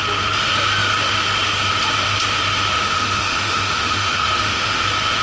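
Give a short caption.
Steady hum and hiss inside a standing Yurikamome rubber-tyred automated train, its onboard equipment and ventilation running.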